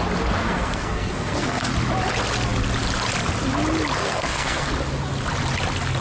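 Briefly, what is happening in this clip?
Small waves lapping on a pebble-and-shell shore, with wind on the microphone and a low steady hum underneath.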